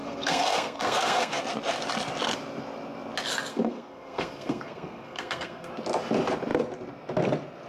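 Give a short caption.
Soft nugget ice being scooped out of a HiCOZY countertop ice maker's bin and dropped into a glass: irregular crunching, rattling clatters of ice.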